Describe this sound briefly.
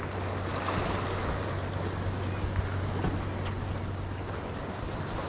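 Waves breaking and washing over jetty rocks.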